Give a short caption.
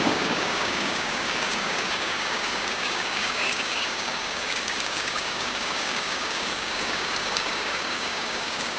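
Thunder rumbling.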